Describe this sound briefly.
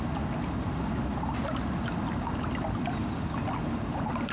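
Small water lapping and knocking against a boat hull over a steady low rumble.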